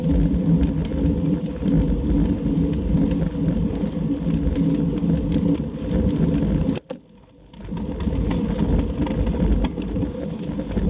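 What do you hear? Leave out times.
Steady road noise from a road bicycle at speed on asphalt: wind rushing over the mounted camera's microphone with tyre roar.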